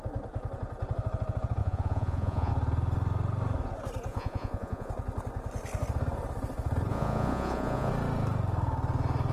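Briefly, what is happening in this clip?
Yamaha R15M's 155 cc single-cylinder engine riding at low speed.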